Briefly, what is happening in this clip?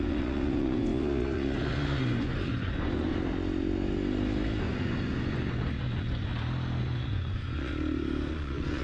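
Motocross bike's engine under way on a dirt track, revving up and backing off again and again.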